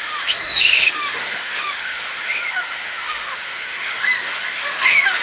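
A flock of gulls calling: many overlapping short cries over a steady colony din, with a few louder, higher calls about half a second in and again near the end.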